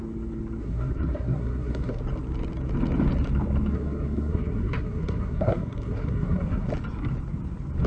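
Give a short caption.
UAZ 2206 van's engine and drivetrain heard from inside the cab, pulling along a rough gravel track.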